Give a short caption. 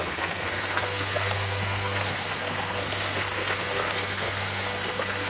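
Steady rushing noise like running water.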